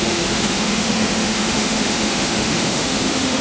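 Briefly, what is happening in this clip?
Farm tractor running a grain auger and grinder-mixer as shelled corn pours through: a steady machine drone with a low hum under a hiss of running grain.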